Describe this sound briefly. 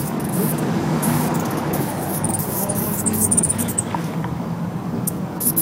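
Small dog snuffling and nosing through grass.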